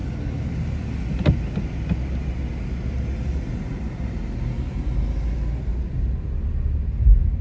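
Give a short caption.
Car engine and road rumble heard from inside the cabin.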